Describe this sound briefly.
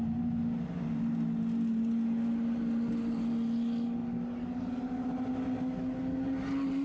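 Supercar engines, Ferraris and a Lamborghini Aventador among them, running at low speed as the cars roll past one after another.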